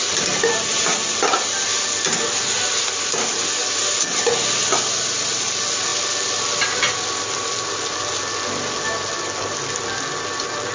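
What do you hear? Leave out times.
Cut taro stolons sizzling in oil in a stainless-steel kadai while a spatula stirs them, scraping and clicking against the pan.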